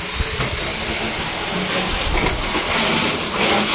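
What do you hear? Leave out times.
Small model train running on its track: the whir of its electric motor and its wheels on the rails.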